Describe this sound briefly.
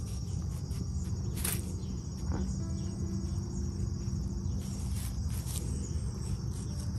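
Steady, high-pitched chorus of insects over a low rumble, with a couple of faint brief clicks.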